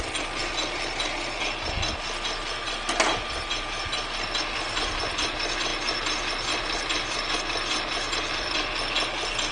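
Metal lathe running steadily, with a hand file scraping against the spinning workpiece near the start and a brief sharper scrape about three seconds in.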